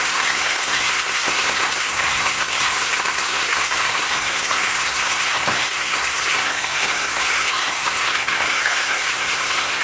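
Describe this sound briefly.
Chicken pieces frying in hot oil in a pan, a steady, dense sizzle.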